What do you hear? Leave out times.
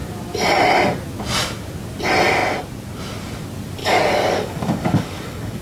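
A person blowing up a rubber punchball balloon by mouth.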